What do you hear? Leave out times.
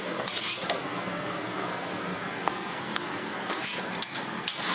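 Metal spatula stirring red-braised pork and potatoes in a sizzling wok.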